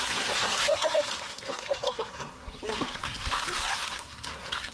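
Muddy shallow water splashing as a fish thrashes and is grabbed by hand, in irregular bursts that ease off near the end.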